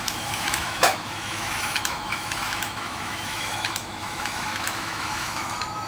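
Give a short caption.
Toy Airbus A380 airliner running across a tiled floor, its small motor and wheels whirring steadily.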